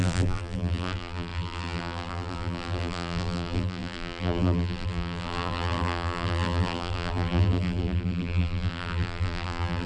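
Wind buffeting the microphone of an action camera on a mountain bike descending a dirt trail, over a steady rumble of tyres on loose rocky ground with a few knocks from the bike.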